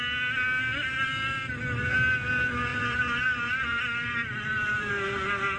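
100cc two-stroke racing kart engine running at high revs with a high, buzzing whine. Its pitch dips briefly and climbs again a few times as the throttle is lifted and reapplied, then drops lower about four seconds in.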